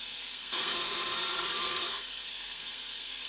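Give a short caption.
Belt grinder's abrasive belt grinding grooves into a steel sword blade over a small contact wheel to form a central ridge, throwing sparks. The grinding alternates between four louder, hissier spells and quieter stretches.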